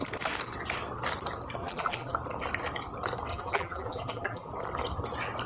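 A person chugging water from a thin plastic water bottle: quick gulping and glugging, with irregular clicks and crackles.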